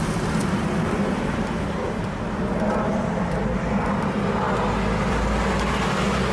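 Steady street traffic rumble and general outdoor street noise, the low rumble growing a little louder near the end.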